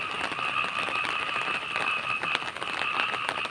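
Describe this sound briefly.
Night rain falling as a dense, even crackle of drops, under a steady chorus of frogs calling at two high pitches without a break.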